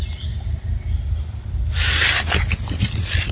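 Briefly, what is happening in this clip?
Outdoor forest ambience: a steady high insect drone over a constant low rumble.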